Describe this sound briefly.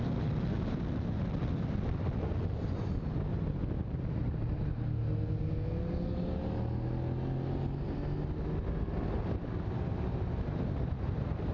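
Motorcycle engine heard onboard at track speed, its pitch climbing repeatedly as it accelerates through the gears, under a constant rush of wind over the microphone.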